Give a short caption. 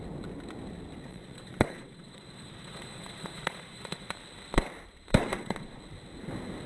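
Sodium metal reacting violently in shallow water.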